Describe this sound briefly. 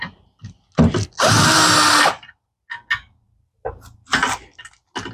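Cordless drill backing out the fasteners of a clutch assembly.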